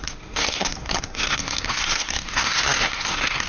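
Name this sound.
plastic film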